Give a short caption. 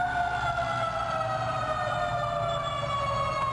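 Fire siren winding down: one long tone falling slowly and steadily in pitch.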